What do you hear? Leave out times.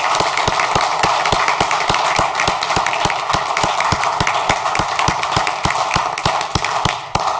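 Audience applauding in a council chamber.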